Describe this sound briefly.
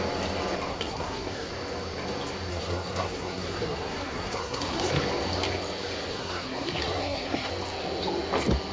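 Water running with a steady mechanical hum and scattered small clicks.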